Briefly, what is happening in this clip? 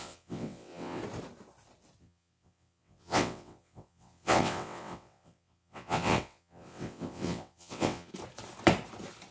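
Cardboard shipping box being opened and unpacked by hand: scattered knocks and scrapes of cardboard flaps.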